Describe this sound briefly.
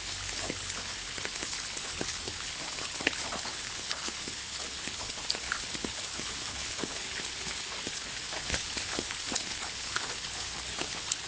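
Steady rain falling on a wet asphalt road, with many separate drop hits scattered through an even hiss.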